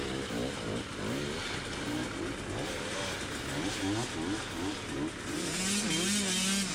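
Yamaha YZ125X's 125 cc two-stroke single-cylinder engine revving, the revs rising and falling again and again. It holds a steady pitch for about a second near the end.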